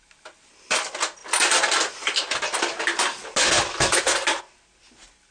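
Loud rustling of a duvet with knocks and thumps as someone thrashes about in bed, lasting about four seconds and then stopping.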